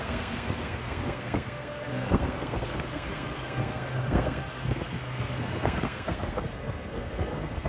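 Wind buffeting the microphone over the drone of a jeep's engine on the move, with scattered knocks and rattles. A steady low hum is strongest from about one and a half seconds in to about five and a half seconds in.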